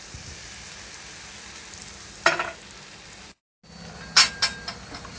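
Tomato and cabbage stir-frying in a wok with a steady sizzle, broken by a few sharp clinks and knocks from stirring, most of them near the end. The sound drops out for a moment about two-thirds through.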